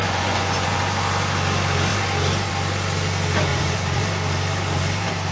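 Diesel engine of a Case 770 NXE backhoe loader running steadily as a low drone while the backhoe digs a trench.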